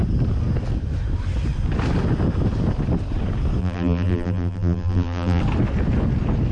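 Wind buffeting the microphone of a downhill mountain bike descending a wet dirt trail, a steady rumble with many small knocks and rattles from the bike and tyres over rough ground.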